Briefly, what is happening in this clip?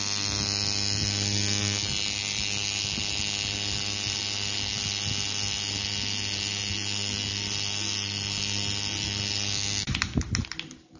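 Homemade wood-frame eight-wrap coil tattoo machine running on about 8.8 volts from its power supply.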